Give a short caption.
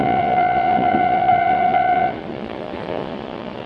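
Iyotetsu 3000 series electric train running past, with a few clicks from the wheels over the rail joints and a loud steady high-pitched tone.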